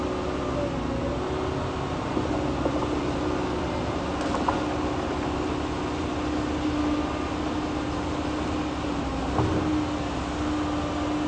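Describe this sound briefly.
Tigercat 234B knuckleboom log loader running steadily, its engine rising and easing under hydraulic load as the boom swings and stacks logs. A few sharp knocks of logs striking one another stand out.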